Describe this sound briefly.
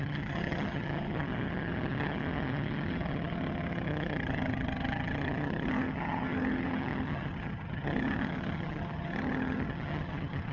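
Dirt bike engine running under way on a trail, its pitch rising and falling again and again as the throttle opens and closes.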